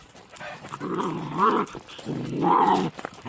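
Malaklı–Kangal cross puppies growling as they play-fight, three growls in a row starting about half a second in.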